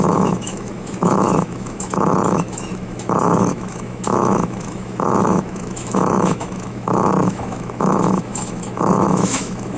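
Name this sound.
cat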